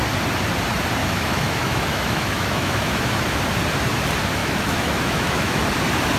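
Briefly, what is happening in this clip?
Steady rushing of a rain-swollen river in flood.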